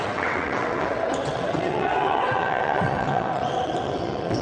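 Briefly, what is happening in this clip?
Indoor futsal play in an echoing sports hall: the ball is kicked and bounces on the wooden floor again and again, and players shout across the court.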